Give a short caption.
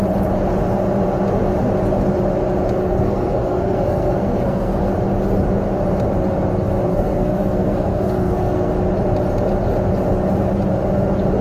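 Airport transfer train running at speed through a tunnel, heard from inside the car: a steady running noise with a low hum.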